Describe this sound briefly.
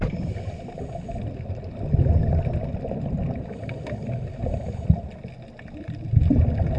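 Underwater water noise picked up inside a camera housing: a steady rushing and gurgling.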